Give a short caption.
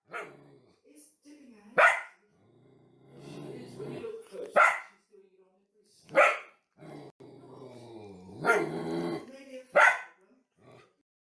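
A series of recorded dogs barking, played one clip after another.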